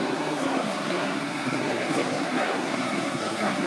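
R179 subway train standing at the platform with its doors open: the steady hum and whir of the car's air conditioning and equipment, with a few faint steady tones in it.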